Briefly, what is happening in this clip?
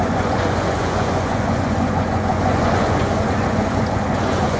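Motorboat engine running steadily, mixed with wind and the wash of the sea.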